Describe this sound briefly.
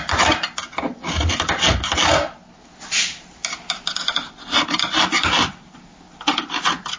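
Steel scriber scratching arcs into a metal plate as it is traced around a pipe: short, irregular scratching strokes with a few soft knocks.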